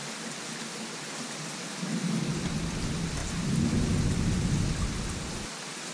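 Thunder rumbling over steady rain: the deep rumble starts about two seconds in, builds to its loudest around the middle, and cuts off suddenly after about three and a half seconds.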